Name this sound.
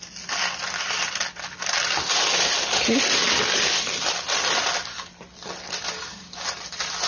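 paper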